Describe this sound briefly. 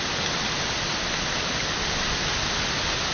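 Steady outdoor background hiss with a few faint, scattered clicks.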